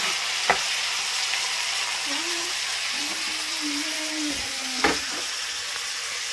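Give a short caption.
Sliced onions, tomatoes and chili flakes sautéing in oil in a frying pan, a steady sizzle, with a wooden spatula knocking against the pan now and then.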